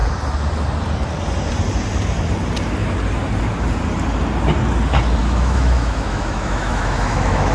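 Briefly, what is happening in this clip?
Steady city street traffic.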